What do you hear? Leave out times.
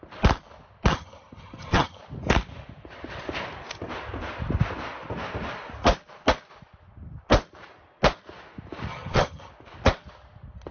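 A handgun fired in rapid strings through a practical-shooting stage, the shots mostly in quick pairs (two hits per target), with short gaps of rustling noise between strings as the shooter moves.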